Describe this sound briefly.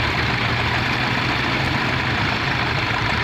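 Vintage grey Ferguson tractor's engine running steadily under load as it pulls a mounted plough through stubble.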